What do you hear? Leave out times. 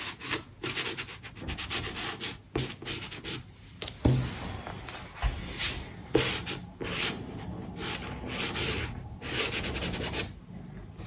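Soft pastel being worked into textured pastel paper by hand.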